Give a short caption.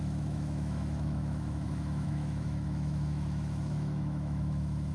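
Piper PA-32 Cherokee Six's six-cylinder engine and propeller running as the plane rolls along a dirt strip.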